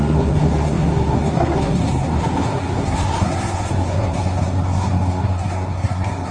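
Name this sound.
tractor engine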